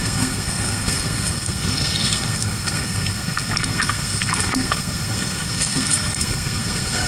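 Long-tailed macaque eating a ripe mango: a few sharp, wet clicks and smacks of biting and chewing, the loudest about four and a half seconds in, over a low steady rumble.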